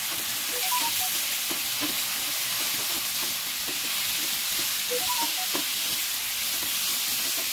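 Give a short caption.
Sliced luffa sizzling as it sautés in a small nonstick saucepan: a steady frying hiss, with a few light clicks and taps of stirring.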